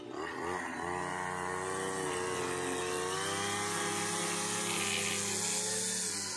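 Zomax ZNG 4303 brush cutter's two-stroke engine running at high revs. It dips briefly near the start, then picks back up and holds steady.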